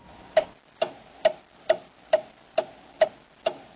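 Clock ticking steadily, a little over two sharp ticks a second, starting about half a second in. It counts off the ten-second pressure hold on an outboard lower unit's seals.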